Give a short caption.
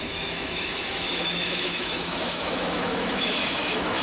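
A TGV high-speed trainset rolling slowly past along the platform with its wheels squealing on the rails.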